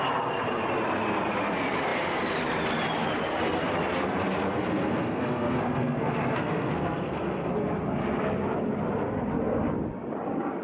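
Two military fighter jets flying over: loud jet engine noise, with a whine that falls in pitch as they pass.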